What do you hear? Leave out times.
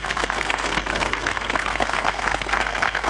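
Large outdoor audience applauding: many hands clapping together, starting abruptly and going on steadily.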